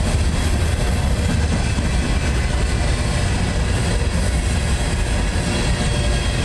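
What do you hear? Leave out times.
Freight cars of a long train rolling past on a sharp curve: a loud, steady rumble and clatter of wheels on rail, with a faint high squeal from the wheels on the curve.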